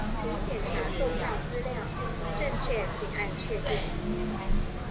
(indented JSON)
{
  "title": "彰化車站, Taiwan - walking in the Station",
  "date": "2017-03-01 08:20:00",
  "description": "From the station platform, Through the flyover, To the station exit, Use vending machines in the lobby",
  "latitude": "24.08",
  "longitude": "120.54",
  "altitude": "16",
  "timezone": "Asia/Taipei"
}